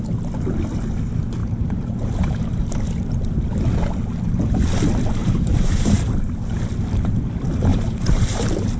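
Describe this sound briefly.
Wind buffeting the microphone in a steady low rumble.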